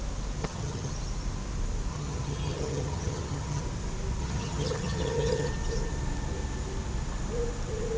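A dove cooing in short phrases of low hooting notes, repeated every two to three seconds, over a low steady rumble.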